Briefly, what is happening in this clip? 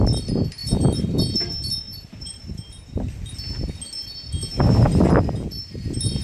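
Wind chime ringing with many overlapping high, clear tones.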